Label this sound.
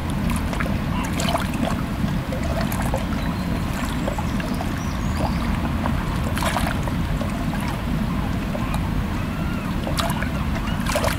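waterbirds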